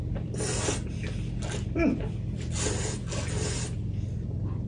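Two people sipping red wine and slurping air through it, heard as a few short hissing slurps, with a brief voiced "mm" about two seconds in.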